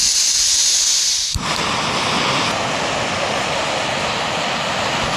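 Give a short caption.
Butane-propane gas hissing steadily from the burner of an MSR canister backpacking stove as the valve is opened.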